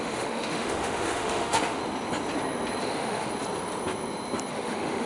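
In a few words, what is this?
tram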